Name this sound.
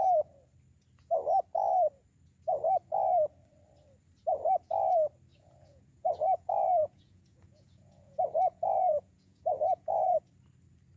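dove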